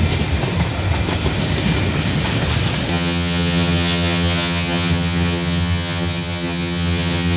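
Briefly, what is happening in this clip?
KiwiRail freight train's loaded container flat wagons rolling past close by: steady, loud noise of steel wheels running on the rails.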